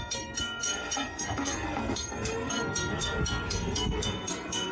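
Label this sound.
crossing bell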